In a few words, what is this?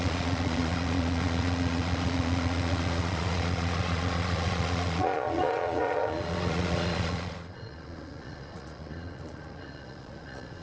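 passenger train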